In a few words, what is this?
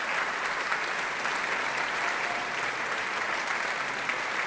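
audience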